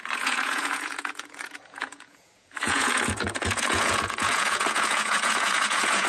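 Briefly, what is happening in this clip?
Dozens of old marbles being shaken out of a hollow chicken figurine, clattering onto a wooden table and knocking against each other.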